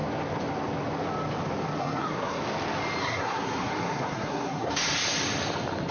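Diesel engines of double-decker buses running steadily in a bus garage, with a short, loud hiss of released air from an air brake about four and a half seconds in.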